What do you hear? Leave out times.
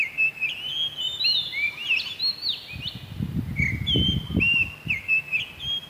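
Oriental magpie-robin singing.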